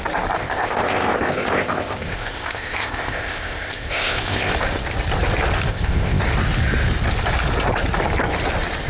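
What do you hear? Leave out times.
Wind buffeting the microphone while a mountain bike rides a dry dirt singletrack, with tyres crunching on loose dirt and the bike rattling over rough ground.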